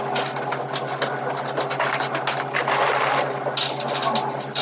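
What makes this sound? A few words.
puzzle pieces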